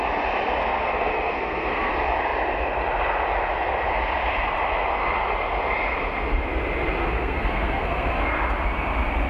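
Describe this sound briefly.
Embraer ERJ-145 regional jet's Rolls-Royce AE 3007 turbofans running at taxi power.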